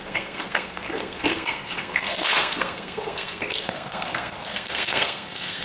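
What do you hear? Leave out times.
Eating a foil-wrapped chicken shawarma up close.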